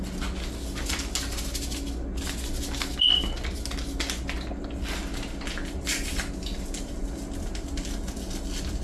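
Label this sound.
seasoning packet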